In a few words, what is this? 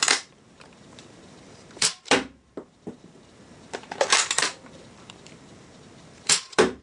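toy blaster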